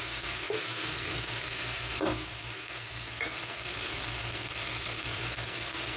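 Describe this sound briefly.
Chopped tomatoes, onion and spices sizzling in hot oil in a nonstick pan as a tadka, with a spatula scraping and tapping the pan as it stirs.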